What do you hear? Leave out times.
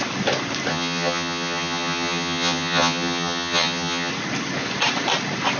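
Saint Bernard puppies eating soft puppy food from a shallow plastic dish: faint wet lapping and smacking, with a few sharper clicks.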